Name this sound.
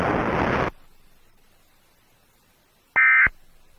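EAS alert tones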